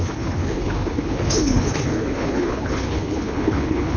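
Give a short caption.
Feral pigeons cooing over and over in short, low, rising-and-falling coos.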